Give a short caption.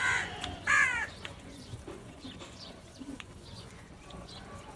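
House crows cawing.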